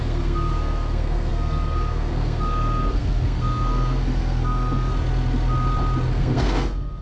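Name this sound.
backup alarm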